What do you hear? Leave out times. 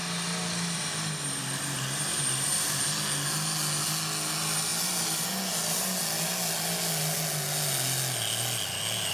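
Turbocharged diesel pulling tractor at full throttle, dragging a weight-transfer sled, with a high turbo whistle over the engine.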